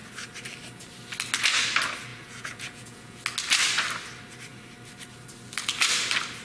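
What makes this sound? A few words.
page turning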